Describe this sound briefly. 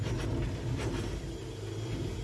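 Cab sounds of the 1920 Haine-Saint-Pierre steam locomotive.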